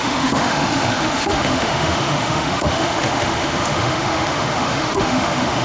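Raw chicken being chopped with a curved knife on a wooden log chopping block: five sharp chops at uneven intervals.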